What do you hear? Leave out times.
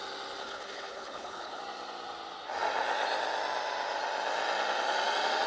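Radio-controlled scale wheel loader working: a steady, engine-like running note with a higher motor whine, changing abruptly a few times.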